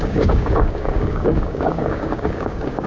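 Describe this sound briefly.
Mountain bike riding down a rough dirt trail: tyres rolling over leaves, roots and stones, with frequent knocks and rattles from the bike, over a low rumble of wind on the microphone.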